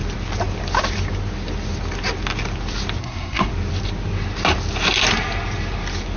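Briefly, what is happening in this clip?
Thread being pulled through a leather seam during hand-stitching.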